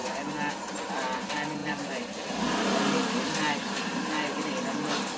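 Voices talking, over a steady background of vehicle engine noise.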